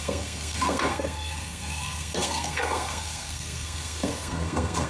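Metal slotted spoon scraping and clinking against an aluminium pot while stirring sliced onions and garlic lightly frying in oil, with a soft sizzle. A handful of sharp scrapes, the loudest about a second in.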